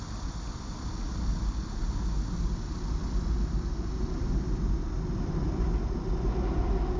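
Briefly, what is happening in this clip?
A train crossing a steel railway bridge, heard from the riverbank.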